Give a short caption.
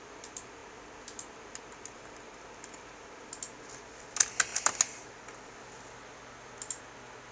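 Scattered clicks of a computer mouse and keyboard.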